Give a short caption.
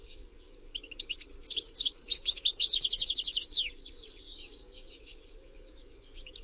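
European goldfinch singing.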